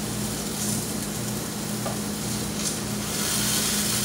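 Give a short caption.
Pancake batter sizzling in butter on a hot stovetop griddle.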